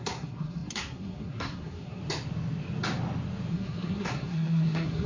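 A run of light, sharp ticks, about one every two-thirds of a second, over a steady low hum.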